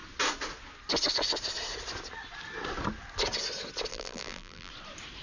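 Cloth rustling and scraping in several short bursts as a package wrapped in a thick shawl is handled and shifted about on a concrete ledge.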